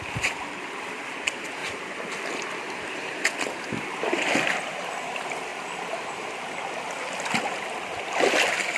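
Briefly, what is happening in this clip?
Steady rush of a flowing river.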